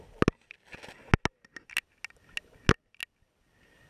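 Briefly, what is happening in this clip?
Irregular sharp clicks and taps with muffled knocks and rustling, picked up underwater by a GoPro inside its waterproof housing.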